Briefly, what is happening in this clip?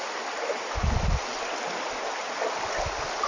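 A river flowing over stones: a steady rushing of water.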